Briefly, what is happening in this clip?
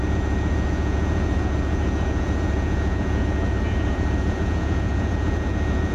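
Heavy diesel engine idling steadily, a deep even rumble with a thin steady whine above it.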